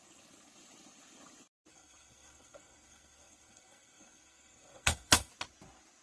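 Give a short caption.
Sharp knocks of a tool striking bamboo.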